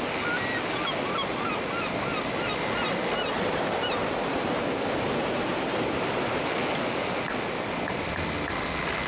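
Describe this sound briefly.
Steady rush of water and wind as a boat moves slowly under way.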